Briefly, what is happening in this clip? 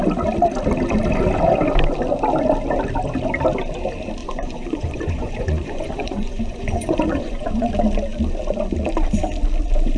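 Underwater bubbling and gurgling of a scuba diver's exhaled air bubbles rising past the camera.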